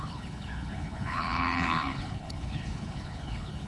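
A cow moos once, a short call about a second in, over a steady low rumble.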